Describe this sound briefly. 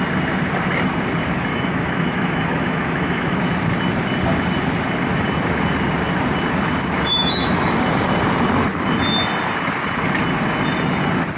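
Forklift engine running with its hydraulics working a rotating clamp attachment.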